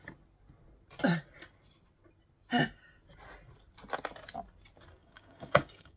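Hands handling a cardboard box and lifting a paper pad out of it: scattered short rustles and knocks, with a sharp tap about five seconds in.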